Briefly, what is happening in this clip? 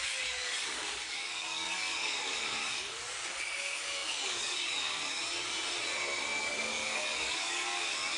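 Angle grinder grinding the steel of a snow-plow blade. Its motor drops in pitch each time it is pressed hard into the metal and spins back up when the pressure eases, over and over.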